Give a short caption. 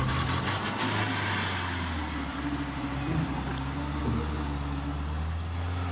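Diesel engine of a tanker truck working hard as it drags through deep mud: a steady, loud low drone.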